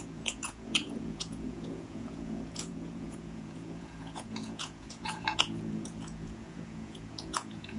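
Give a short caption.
A person chewing popcorn eaten by hand from a bowl: many short, sharp crunches, irregularly spaced, over a steady low hum.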